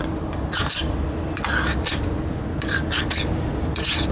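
Fine hand file rasping on the steel shaft of a Harley Shovelhead four-speed transmission in short, separate strokes with pauses between them, dressing burrs off the shaft.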